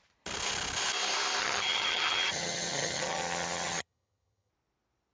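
An electric power tool's motor runs steadily for about three and a half seconds, its pitch shifting a couple of times near the end, then cuts off suddenly.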